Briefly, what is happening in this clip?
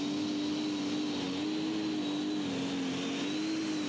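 John Deere light super stock pulling tractor's engine at full power, pulling the sled down the track.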